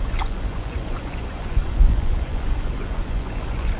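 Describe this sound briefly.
Gentle ocean surf washing onto a beach over a low steady rumble.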